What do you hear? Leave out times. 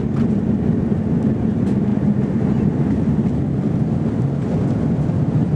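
Airbus A330-200 landing roll-out heard from inside the cabin: a steady low roar of the engines in reverse thrust together with the rumble of the aircraft rolling down the runway.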